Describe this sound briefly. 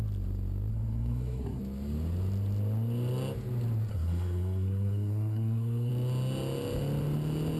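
Mazda Miata's four-cylinder engine heard from inside the cabin, running hard on a wet track with tyre spray.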